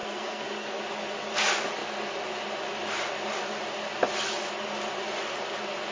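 Pencil scratching on paper and wood as it traces round a template, in a few short strokes, with a sharp click about four seconds in, over a steady faint hum.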